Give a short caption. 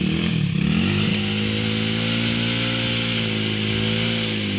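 Dirt bike engine revving in short blips.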